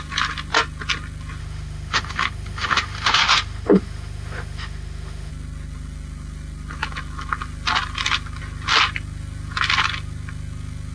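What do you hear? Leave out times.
Steady low hum of an old film soundtrack with scattered sharp clicks.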